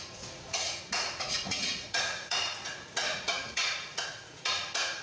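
Metal spatula striking and scraping a steel wok while stirring garlic, in an even rhythm of about three strokes a second, each with a bright metallic ring.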